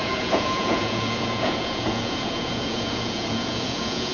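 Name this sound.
train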